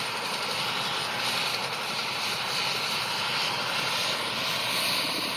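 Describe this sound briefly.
Mil Mi-17 helicopter's twin turboshaft engines running during start-up with the main rotor turning: a steady turbine whine with a rushing noise, level throughout.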